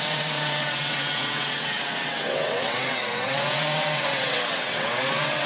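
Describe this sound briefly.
Chainsaws running while carving into wood, the engine note wavering under load.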